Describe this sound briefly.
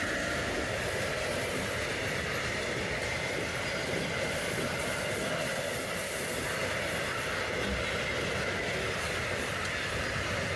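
Freight train of covered wagons rolling past close by, hauled and pushed by BB 27300 electric locomotives.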